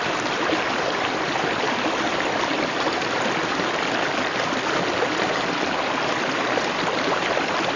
Unnamed Road, Oestrich-Winkel, Deutschland - Äpfelbach - Taunus
Plätschern des Äpfelbach im Taunus - Hinterwald
Oestrich-Winkel, Germany, 20 January 2019, 13:20